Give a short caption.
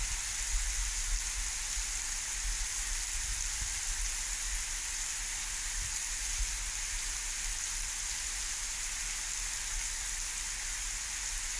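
Steady rain falling, an even hiss with a low rumble underneath and a few faint taps.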